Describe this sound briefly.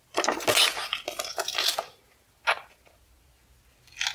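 Small scissors snipping through a translucent plastic sticker sheet in a series of short crisp cuts, with the sheet crinkling between the snips as it is handled.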